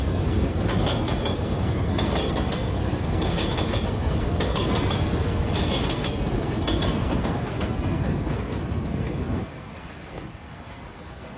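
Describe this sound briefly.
R188 subway train accelerating: its traction motors give a rising whine that levels off into a steady tone.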